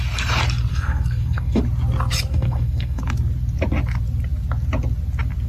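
Close-up chewing and mouth smacks of a person eating, with scattered short clicks; a steady low hum runs underneath.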